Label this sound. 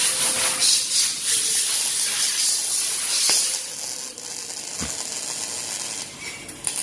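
welder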